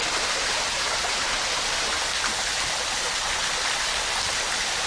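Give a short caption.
Thin waterfalls spilling off rock ledges and dripping from an overhang, splashing into shallow pools as a steady water noise.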